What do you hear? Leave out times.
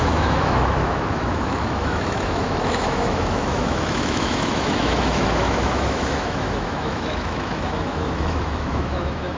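Street ambience: road traffic running past.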